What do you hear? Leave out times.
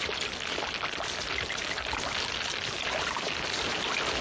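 A large troop of macaques running through shallow water and over wet shingle: a steady rush of splashing made of many small splashes.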